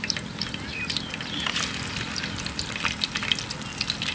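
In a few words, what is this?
frying food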